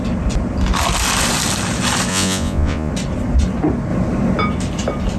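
Rolled oats poured into a glass mixing bowl, a faint dry rushing that lasts about two seconds. After it come several light clinks of a cup against the glass bowl, a few of them ringing briefly.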